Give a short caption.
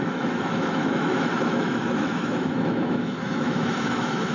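A steady, even rushing drone with a faint hum running through it.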